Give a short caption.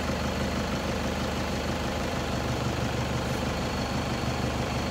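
Vehicle engine idling steadily, with a thin steady high tone above it.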